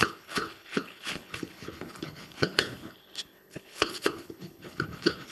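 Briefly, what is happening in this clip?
Kitchen knife sawing through the crisp baked tortilla crust of a chicken pot pie on a plate.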